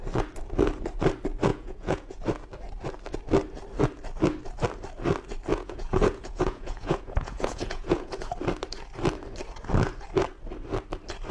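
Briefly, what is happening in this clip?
Crushed ice being bitten and chewed in big mouthfuls close to the microphone: continuous, rapid crunching and crackling.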